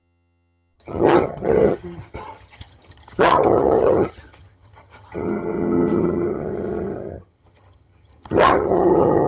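A dog barking loudly three times, with a growl of about two seconds between the barks.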